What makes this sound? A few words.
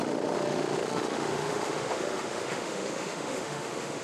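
vehicle engine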